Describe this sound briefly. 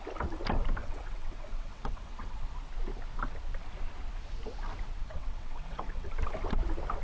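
Kayak paddling on calm water: paddle blades dipping and splashing, with scattered sharp clicks and drips at irregular moments.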